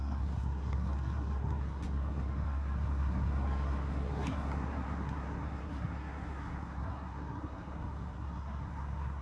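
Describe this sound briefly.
BMW Z4 sDrive35is twin-turbo straight-six idling steadily.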